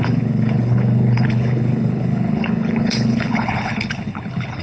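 A motor running with a low, steady drone that fades away a little after halfway, with a few light knocks over it, the sharpest about three seconds in.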